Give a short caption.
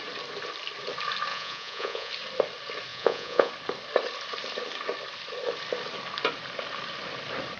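Sliced onions sizzling and crackling in hot palm oil in a saucepan.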